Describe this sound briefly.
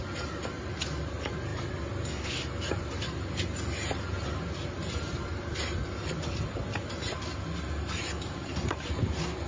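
Drawknife scraping bark off a log in repeated rasping strokes.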